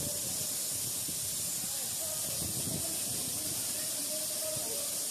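Waterfall pouring into a pool: a steady rushing hiss of falling water and spray.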